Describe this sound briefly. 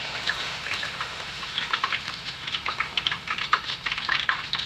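Thin slices of raw cassava sizzling and crackling in hot oil in a large aluminium wok as handfuls are dropped in for frying into chips.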